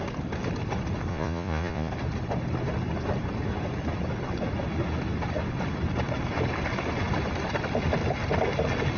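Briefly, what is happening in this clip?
Horses' hooves clip-clopping as horse-drawn carts and sleighs pass along a street, over a steady background hubbub.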